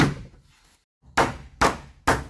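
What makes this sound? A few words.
hammer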